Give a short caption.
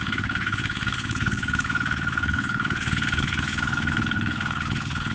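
Two-wheel walking tractor's single-cylinder diesel engine chugging slowly with distinct, even beats.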